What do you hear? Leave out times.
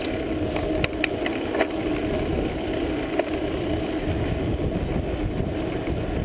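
Steady rumble of wind buffeting the microphone of a camera carried on a moving bicycle, mixed with tyre and road noise. A few sharp clicks or knocks break in now and then.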